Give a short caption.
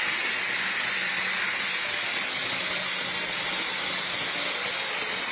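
Vertical band saw blade ripping lengthwise through a large log.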